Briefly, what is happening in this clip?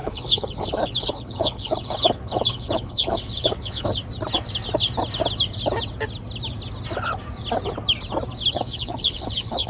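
Aseel chicks peeping nonstop in rapid, high, falling cheeps, with hens clucking low underneath.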